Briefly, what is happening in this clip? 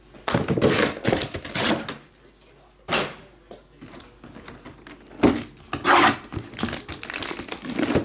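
Plastic shrink wrap being torn and crinkled off a cardboard box, in irregular rustling bursts with a few sharper rips.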